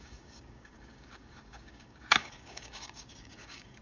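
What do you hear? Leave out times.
Gloved hands handling paper and small plastic items: rustling and crinkling, with a few sharp clicks and taps.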